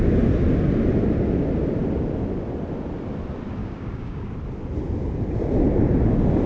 Morning Storm, Aldeburgh, Suffolk, UK - Morning Storm
A gusty morning over a receding tide on the shingle beach. This is another experiment with longer recordings.